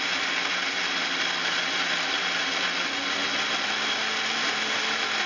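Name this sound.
mixer grinder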